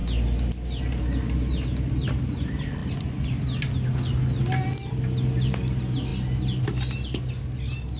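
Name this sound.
wind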